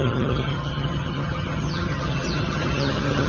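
A bird gives four short calls, each sliding downward, about half a second apart, over a low steady rumble.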